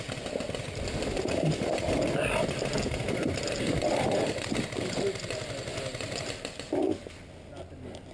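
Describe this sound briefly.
Rustling and knocking from a player moving quickly across dry leaf litter with gear and camera jostling.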